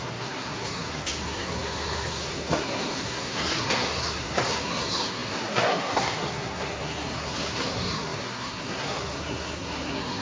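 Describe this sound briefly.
Radio-controlled stock-class racing trucks running on a dirt track. There is a steady mix of motor whine rising and falling and tyre noise.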